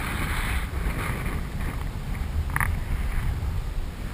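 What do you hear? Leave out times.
Wind buffeting the microphone: a steady low rumble with hiss, rising and falling in gusts.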